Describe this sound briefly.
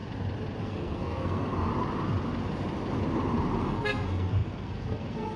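Street traffic.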